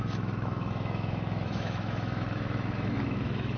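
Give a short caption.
A small engine running steadily at an even speed, a constant drone with no change in pitch.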